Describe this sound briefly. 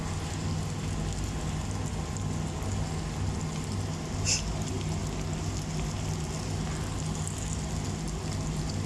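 Batter-coated cauliflower florets frying in hot oil in a pan, a steady crackling sizzle.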